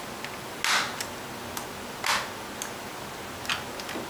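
Plastic retaining tabs of a replacement keyboard clicking into place in an Acer Aspire One netbook as the keyboard is pressed down. Two sharp clicks come about a second and a half apart, with several fainter clicks between and after them.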